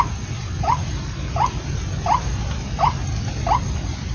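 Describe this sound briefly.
White-breasted waterhen giving its monotonous territorial call.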